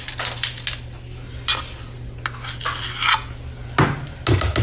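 Black plastic measuring spoons on a ring being picked up and handled over a stainless steel mixing bowl: light clacks and clicks, one sharp knock about four seconds in, then a quick run of clicks near the end, over a steady low hum.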